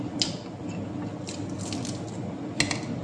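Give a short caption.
Fingers picking apart smoked fish on a plate: soft wet squishing with several sharp little clicks.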